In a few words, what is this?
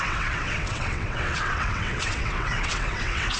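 footsteps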